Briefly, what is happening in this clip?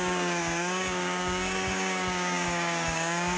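Petrol chainsaw opened up to full throttle and held there while cutting through a log in the water.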